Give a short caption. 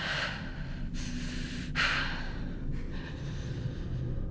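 A person's heavy, strained breathing and gasps during a struggle.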